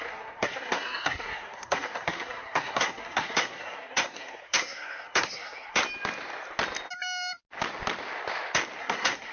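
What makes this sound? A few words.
pistol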